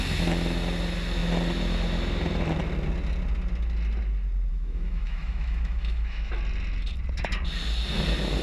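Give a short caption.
Thorp T-18's piston engine and propeller running, heard through a wing-mounted camera with air rushing over it as the airplane flies a loop attempt.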